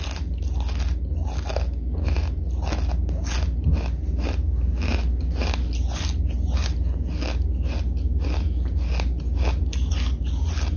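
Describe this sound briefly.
Hard charcoal being chewed close to the microphone.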